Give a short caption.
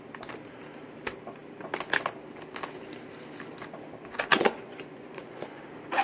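Cardboard power-supply box being worked open by hand: scattered light clicks and scrapes of fingers on cardboard.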